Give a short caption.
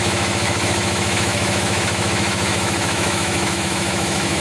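Band sawmill running steadily with a constant low hum, its blade sawing lengthwise through a large log.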